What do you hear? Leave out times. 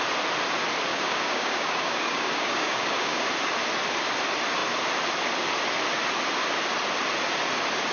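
Steady rushing of a mountain river, an even roar of water with no change throughout.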